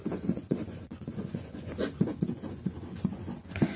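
Pen writing on ruled notebook paper: a faint, irregular run of short scratches as words are written out.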